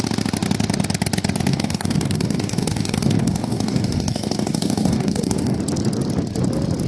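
1937 Morgan three-wheeler's 1100cc V-twin engine accelerating away, its steady even running changing at the start to a rapid, rough pulsing exhaust beat under load as the car drives off.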